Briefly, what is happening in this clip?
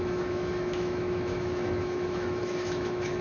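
Steady room hum with one constant tone, like a fan or electrical hum, and a few faint crunches as hard taco shells are bitten and chewed.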